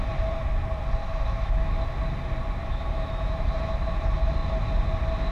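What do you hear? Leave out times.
Wind rushing over the camera's microphone during a tandem paraglider flight, a steady rumble, with a steady high-pitched tone running through it.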